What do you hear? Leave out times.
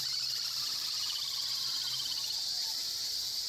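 Little grebes calling.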